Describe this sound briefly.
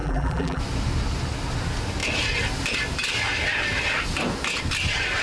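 Char kuey teow being stir-fried in a wok over a gas burner: a low rumble.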